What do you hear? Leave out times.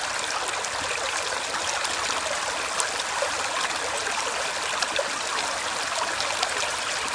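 Steady hiss of running or falling water, with faint scattered ticks.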